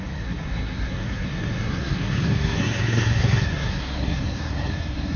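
Steady background traffic noise, with a motor vehicle passing that swells to its loudest about three and a half seconds in and then fades.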